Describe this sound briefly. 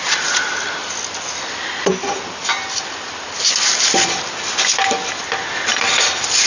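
Plastic fluid bottle and gloved hands handled against the transfer case fill hole while fluid is squeezed in, making irregular crinkling, rustling and clicks.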